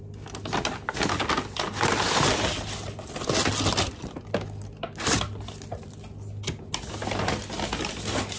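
Brown paper shopping bag rustling and crinkling in irregular surges as items are pulled out of it, with scattered crackles and light knocks.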